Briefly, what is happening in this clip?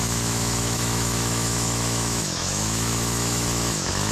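Gas string trimmer (weed eater) running at high speed while cutting grass.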